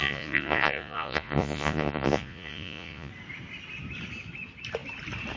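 Water sloshing and splashing around people wading through deep pond water while dragging a fishing net, with a few sharp splashes or knocks in the first couple of seconds.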